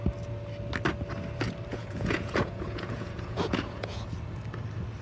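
Handling of a plastic clamshell VHS case and its paper insert card: a few scattered clicks and taps, the sharpest about half a second in, over a faint steady hum.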